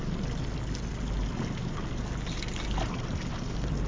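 Water lapping and splashing against the hull of a small fishing boat, a steady wash with a low rumble underneath.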